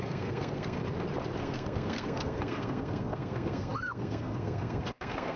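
Wind rushing over the microphone and the rumble of a bobsled roller coaster car running along its trough at speed. The sound drops out for an instant twice.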